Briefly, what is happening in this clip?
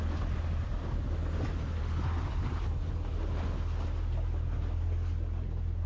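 Motorboat running at speed: a steady engine hum with wind rushing over the microphone and water noise.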